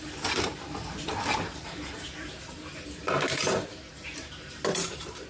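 Metal clicks and clinks as a screwdriver works the steel needle plate off an Elna portable embroidery machine. A louder clatter of knocks comes just under three and a half seconds in as the plate is set down on a wooden surface, and another sharp knock follows about a second later.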